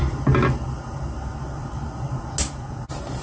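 A few short, sharp clicks and taps of kitchen handling over a low steady hum: two about half a second and half a second in, and one about two and a half seconds in.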